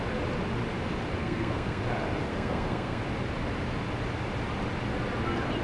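Steady room noise and recording hiss in a conference hall, with the faint, distant voice of an audience member asking a question away from the microphone.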